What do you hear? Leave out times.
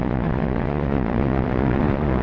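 Steady road and wind noise of a moving vehicle, even in level, with no distinct engine note standing out.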